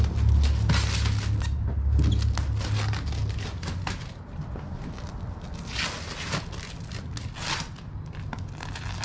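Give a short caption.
Packing wrap being torn and crumpled by hand, in irregular rustling bursts, as a moving-company-wrapped framed picture is unwrapped.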